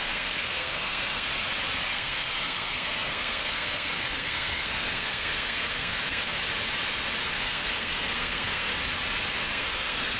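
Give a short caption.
Water from a dam's open sluice valve jetting out and crashing into the river below: a steady, dense rush of noise.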